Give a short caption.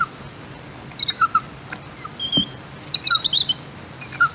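Cockatiel chicks squeaking and peeping in the nest box: short, high, scattered chirps.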